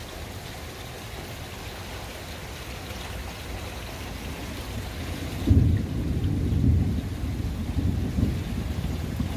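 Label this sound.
thunderstorm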